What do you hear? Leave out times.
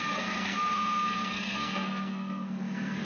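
Forklift engine running and revving up and down under load. Its reversing alarm beeps in three spells as it backs up.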